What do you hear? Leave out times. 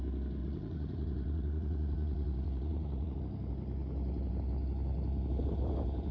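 A boat under way, its engine running with a steady low rumble, mixed with rushing wind on the microphone.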